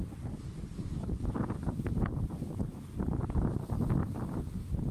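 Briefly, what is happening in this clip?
Sea wind buffeting the microphone in uneven gusts, a low rumbling noise over the wash of small waves breaking on rocks.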